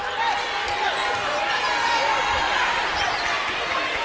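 Ambience of a sparsely filled indoor basketball arena: faint, echoing voices of players and spectators blend into a steady murmur, with no single sound standing out.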